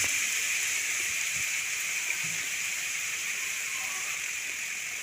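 Shredded boiled chicken frying in oil with vinegar and soy sauce in a non-stick pan: a steady hiss of sizzling that slowly dies down.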